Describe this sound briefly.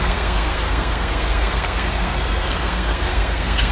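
Waterfall pouring into a pool: a steady rush of falling water.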